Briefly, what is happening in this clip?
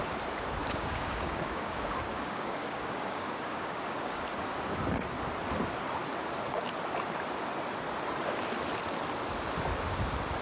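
Shallow river water rushing and splashing over rocks around a drifting packraft, with scattered short knocks and splashes, two of them louder.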